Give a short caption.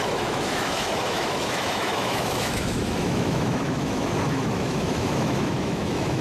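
Sydney Trains double-deck electric trains passing close by at speed, wheels running over the rails.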